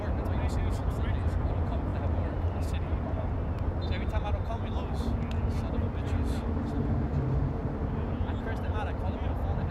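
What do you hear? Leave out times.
Outdoor ambience on a soccer pitch: faint voices of players calling to one another over a steady low rumble, with scattered short sharp clicks.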